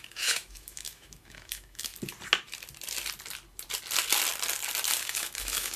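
Small cardboard box being handled and opened with scattered clicks and scrapes, then a thin clear plastic bag crinkling steadily as it is pulled out and handled, busiest from about three seconds in until shortly before the end.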